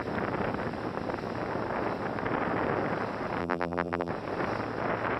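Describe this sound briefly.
Wind buffeting the microphone over the steady rush and splash of water past a moving boat's hull.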